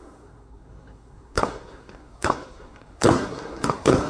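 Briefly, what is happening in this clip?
A 30 mm, 75-shot Redheat Willow fireworks cake firing, a rapid series of sharp bangs shot after shot.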